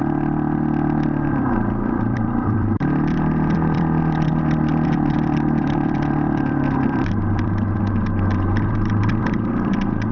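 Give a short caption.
Enduro motorcycle engine running under way, heard from on board the bike. Its pitch steps down and up a few times with throttle changes, with frequent clicks and knocks from the track.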